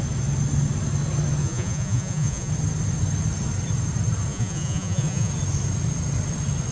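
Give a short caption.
Steady low rumble with a continuous high-pitched insect drone above it; no monkey calls.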